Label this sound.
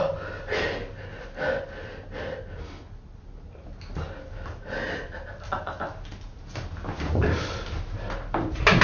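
breathing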